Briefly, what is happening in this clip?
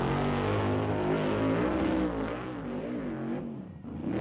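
High-horsepower engines of custom-built Formula Offroad buggies revving hard as they claw up a steep dirt hill.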